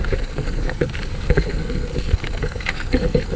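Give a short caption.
Underwater sound through a camera housing: a steady low rush of water with a constant crackle of tiny clicks from snapping shrimp on the reef.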